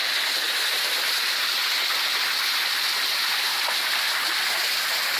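Shallow creek water running over rocks, a steady rushing.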